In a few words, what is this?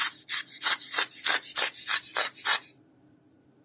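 scraping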